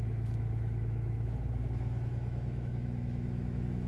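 Semi truck's diesel engine running at low speed, heard from inside the cab as a steady drone whose note rises slightly about one and a half seconds in.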